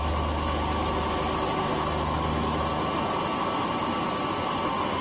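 Manual combination milling machine running under power feed, its end mill cutting a small aluminium standoff: a steady whine and hiss, with a low hum underneath that stops about two and a half seconds in.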